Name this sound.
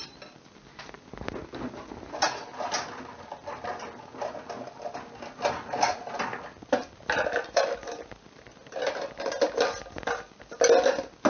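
dishes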